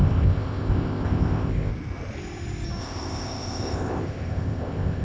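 Wind rushing over the camera microphone of a hang glider in flight, a steady low buffeting roar. About halfway through, a steady pitched hum with a faint high whistle joins for about two seconds.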